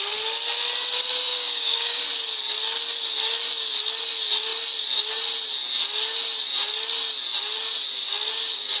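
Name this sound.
angle grinder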